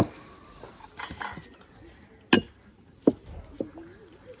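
Three sharp clicks of a spoon knocking against bowls at a table: one just after the start and two more about halfway through, over faint murmuring voices.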